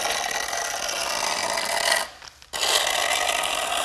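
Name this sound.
gauge rake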